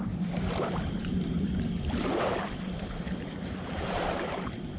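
Small waves lapping at the edge of a lake, rising in two soft washes, over a faint steady low hum.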